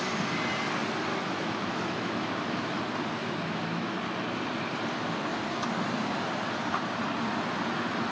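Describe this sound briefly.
Road traffic.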